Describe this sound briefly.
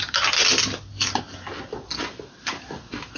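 Table eating sounds.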